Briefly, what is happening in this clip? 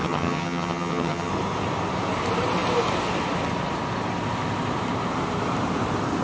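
Steady vehicle engine and traffic rumble, with a faint steady whine running through it.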